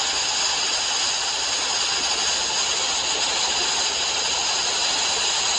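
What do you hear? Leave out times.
Abrasive blasting of steel plate: a steady, loud, unbroken hiss of air and grit from the blast nozzle.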